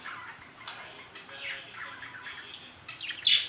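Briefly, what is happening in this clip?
Budgerigars chirping and chattering.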